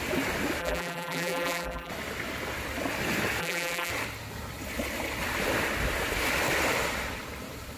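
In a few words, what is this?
waves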